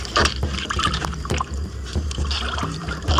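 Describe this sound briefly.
Water splashing and lapping against a small plastic-drum boat, with knocks and handling noise as a fishing handline is hauled in hand over hand, over a steady low rumble.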